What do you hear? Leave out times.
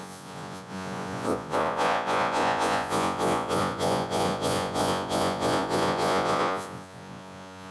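A hammer driving a galvanized finish nail into pine boarding.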